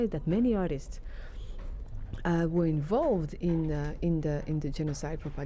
City Library, Hamm, Germany - The heritage of genocide…
… Carole continues telling us how artists, and especially women artists picked up the task of facing the heritage of genocide und of healing social trauma…
16 June 2014